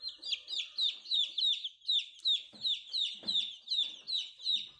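Young chicken chicks peeping loudly and without a break: short, high peeps, each falling in pitch, about four a second.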